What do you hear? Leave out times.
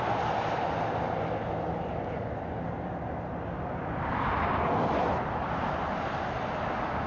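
Radial engine of a biplane running at low throttle on its landing approach, a steady drone under a rushing noise that swells and fades several times.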